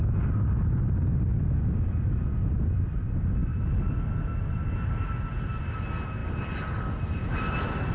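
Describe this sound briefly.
Boeing 757-200 on landing approach, its Rolls-Royce RB211 turbofans giving a deep rumble with a steady high whine.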